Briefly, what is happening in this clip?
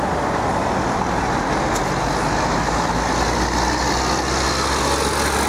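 Loud, steady traffic noise of a busy city street, with heavy vehicles running and passing.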